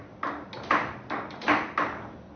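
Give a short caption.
Foosball table in play: irregular sharp knocks and clacks as the rod figures strike the ball and it hits the table, with sliding and rattling of the rods.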